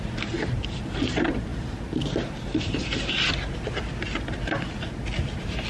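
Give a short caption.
Sheets of paper and cards rustling and small handling clicks as they are taken down from an office cubicle partition held with magnets.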